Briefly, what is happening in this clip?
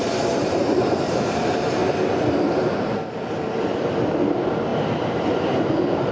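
W7 series Shinkansen pulling out of the station, its cars passing close by.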